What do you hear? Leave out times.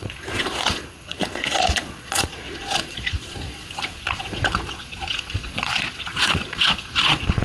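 A dog biting into and chewing a watermelon.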